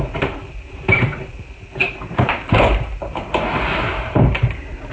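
Handling noise from a handheld phone camera being swung around: irregular knocks, clicks and rubbing, the loudest knock about four and a half seconds in.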